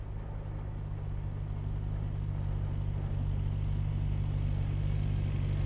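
Old farm tractor engine running steadily as the tractor drives toward the camera, a low, even engine note growing gradually louder.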